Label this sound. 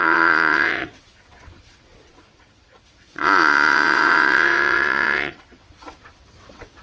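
water buffalo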